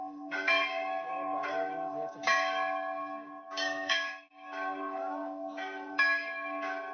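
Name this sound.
temple bell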